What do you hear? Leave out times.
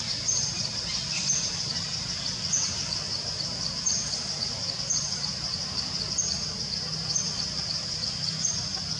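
Steady high-pitched drone of forest insects.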